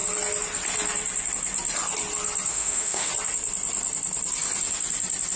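A spatula scrapes and knocks against an aluminium kadai several times as chicken is stirred in thick masala while it fries down. A steady, high insect trill runs behind it.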